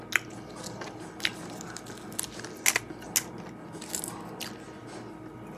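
Someone eating: several short crunches and small clicks, scattered irregularly, over a faint steady hum.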